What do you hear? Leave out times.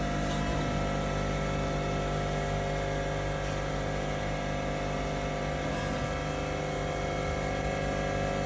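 ENSHU E130 vertical machining center running without cutting: its spindle and drives make a steady hum and whine of several pitches at an even level.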